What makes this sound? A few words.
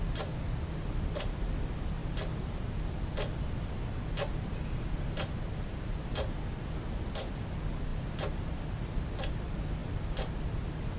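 clock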